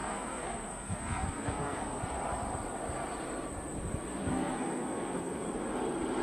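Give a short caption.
Airbus A320 jet landing and rolling out on the runway.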